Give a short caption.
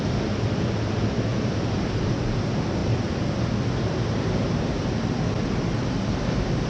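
Man-made waterfall pouring down a stone wall: a steady rush of falling water.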